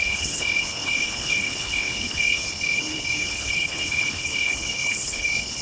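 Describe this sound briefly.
Insects chirping steadily in a cricket-like chorus.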